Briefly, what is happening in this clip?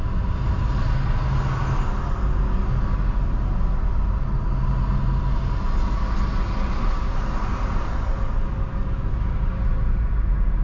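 Steady low rumble of engine and tyre noise from a car driving at road speed, with a faint steady high tone running through it.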